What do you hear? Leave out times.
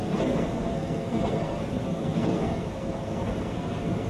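Running noise of the JR East E655 series 'Nagomi' train heard from inside the car: a steady rumble of wheels on rails.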